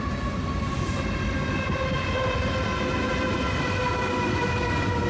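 A V set double-deck electric intercity train pulling into the platform and slowing, getting louder as it nears. It gives a steady whine that slowly falls in pitch, over the rumble of its wheels on the track.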